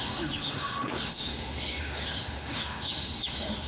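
A brood of baby chicks peeping, faintly: many short, high peeps that fall in pitch, several a second. A single sharp click about a second in.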